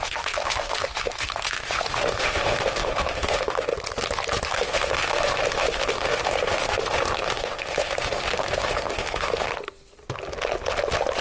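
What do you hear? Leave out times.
Whipping cream beaten by hand with a wire balloon whisk in a glass bowl: fast, continuous wet sloshing strokes, the wires ticking against the glass, as the liquid cream thickens toward soft peaks.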